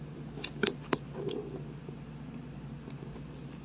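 Paper receipts being handled, crinkling: a few sharp crackles about a second in, faint rustling after, and another crackle at the very end.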